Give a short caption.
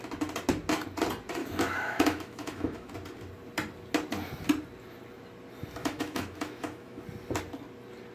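Small aquarium powerhead running submerged in a bathtub, a faint steady hum under irregular, uneven clicks and taps like typing.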